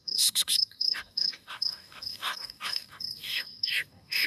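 Cricket chirping steadily: short, evenly spaced high chirps, about four a second. Over it comes a run of louder, short rough noises, the loudest about half a second in.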